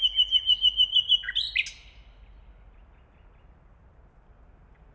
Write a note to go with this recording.
A Nightingale sings in front of the microphone, others are audible left and right in a distance. (Tascam DR-100, Audio Technica BP4025)